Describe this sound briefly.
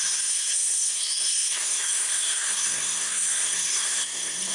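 High-speed dental handpiece whining at a high pitch.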